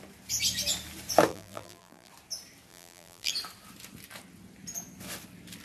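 Plastic bags rustling and crinkling in short irregular bursts as hands dig into a black plastic bag and pull out a small clear bag.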